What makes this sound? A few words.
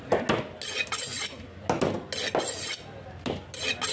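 knife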